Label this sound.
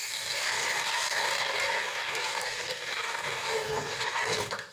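pouring water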